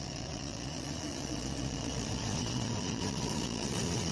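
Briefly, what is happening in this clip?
Diesel locomotive hauling a passenger train approaching and passing.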